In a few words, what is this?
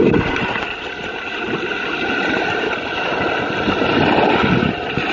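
wind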